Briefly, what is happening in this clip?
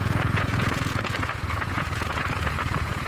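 Motorcycle engine running steadily at road speed, its exhaust pulsing, with wind rushing past.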